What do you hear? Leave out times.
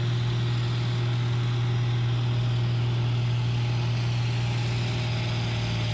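Farm tractor's diesel engine running hard at a steady pitch under heavy load as it pulls a tractor-pull sled, growing louder as it approaches.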